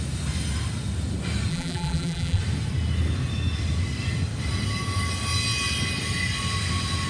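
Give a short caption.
CSX double-stack intermodal freight train rolling past at close range: a steady rumble of wheels on rail, with thin high-pitched wheel squeals coming and going.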